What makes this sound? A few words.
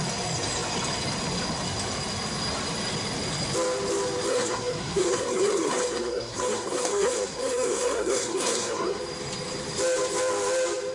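steam locomotive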